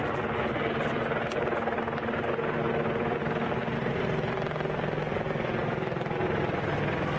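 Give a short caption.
Loud, steady helicopter drone that comes in suddenly and holds unchanged, with voices mixed in underneath.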